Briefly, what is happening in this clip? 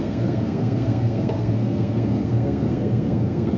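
Tabletop wet grinder running, its two stone rollers turning in the steel drum and grinding soaked urad dal into batter: a steady grinding, churning noise over a steady low motor hum.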